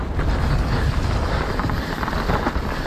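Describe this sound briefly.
Wind rushing over the microphone together with the rattle of a mountain bike riding fast down a rough enduro trail, with many sharp knocks from the wheels and frame.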